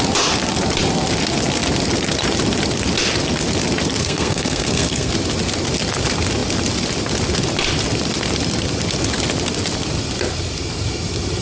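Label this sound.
fire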